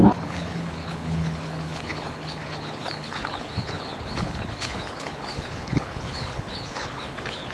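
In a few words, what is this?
footsteps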